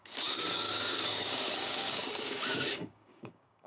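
Cordless drill running with a steady high whine as it bores an air hole through a thin plastic tub lid. It runs for about two and a half seconds, then stops suddenly.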